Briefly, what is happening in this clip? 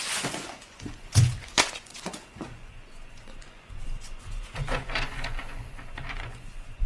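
Hockey trading-card pack wrapper being torn open and crinkled, a long rustle early on and more crinkling later, with two sharp taps in between.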